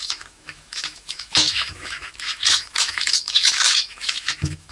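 Paper insert rustling and crinkling as fingers handle it inside a plastic Blu-ray case, in irregular scrapes, with two knocks, one about one and a half seconds in and one near the end.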